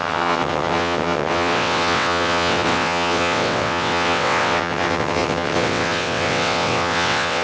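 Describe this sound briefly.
Eurocopter EC135T2 helicopter hovering and manoeuvring low: its twin turboshaft engines whine steadily over the main rotor and Fenestron shrouded tail rotor. The sound swells and eases slowly as the helicopter turns and moves.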